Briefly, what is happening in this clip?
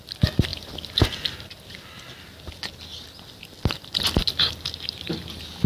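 A cat eating from a metal bowl: chewing and crunching, broken by several sharp clicks.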